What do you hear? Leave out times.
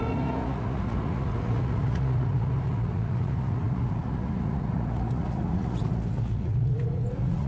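Ford Shelby GT500's supercharged V8 heard from inside the cabin, running under load through the corners.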